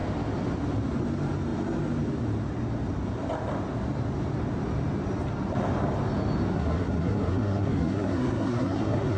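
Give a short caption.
Steady low rumble of city street noise and traffic.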